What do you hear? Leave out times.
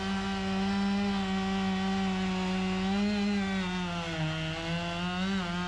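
Two-stroke chainsaw running at high revs and cutting wood, its engine note dipping and recovering again and again as the chain bites.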